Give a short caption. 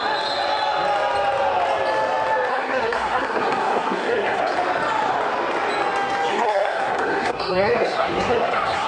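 Live basketball game sound in a large gym: the ball bouncing on the hardwood court, sneakers squeaking, and players and crowd shouting, echoing in the hall.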